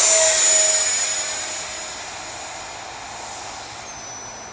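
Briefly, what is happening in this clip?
Electric ducted fan of an Arrows Hobby BAE Hawk RC jet making a pass.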